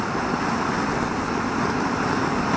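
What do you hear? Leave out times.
BMW R1200RT flat-twin touring motorcycle riding along at road speed.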